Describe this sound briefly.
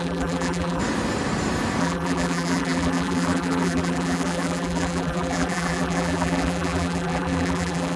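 Steady running noise of a horizontal hydraulic baler and its feed conveyor compressing coconut fibre, a constant low hum under an even mechanical din.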